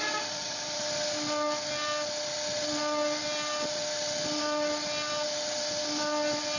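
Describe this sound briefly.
CNC router's high-speed spindle carving a wooden door panel: a steady pitched whine over a hiss of cutting. The lower part of the tone swells and fades irregularly as the bit's load in the wood changes.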